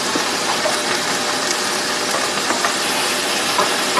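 Steady sizzle of coated chicken pieces frying in a pan on the stove, with a couple of light utensil clicks near the end as the pan is stirred.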